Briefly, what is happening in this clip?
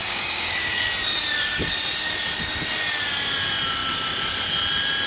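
Electric rotary polisher running a sandpaper disc over wet car glass to sand out scratches. Its motor whine rises and falls in pitch throughout.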